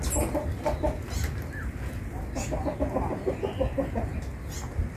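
Chickens clucking faintly in a short run of quick repeated notes, mostly in the middle of the stretch, over a low steady background.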